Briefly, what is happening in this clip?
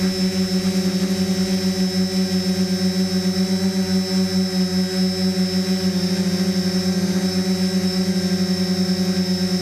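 Steady buzzing hum of a hovering camera drone's electric motors and propellers, picked up by its own onboard camera. The pitch holds steady, with a slight pulsing beat in the loudness.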